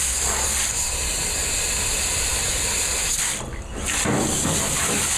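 Garden hose trigger spray nozzle hissing as a jet of water rinses loosened rust off a cast iron BBQ burner. The spray stops for a moment about three and a half seconds in, then starts again with a short knock.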